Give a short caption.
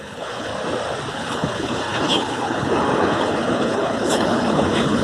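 Steady wind and street noise on a handheld phone's microphone.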